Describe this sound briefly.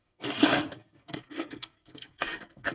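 Angle grinder with a cutting disc slicing through sheet steel.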